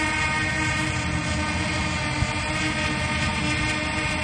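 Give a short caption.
Yuneec Breeze quadcopter hovering and slowly yawing: its four propellers give a steady multi-tone whine whose pitch wavers slightly.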